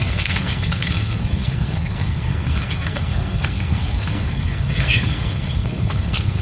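Outdoor ambience: a steady low rumble like wind on the microphone and a steady high hiss, with scattered faint ticks and a brief short squeak about five seconds in.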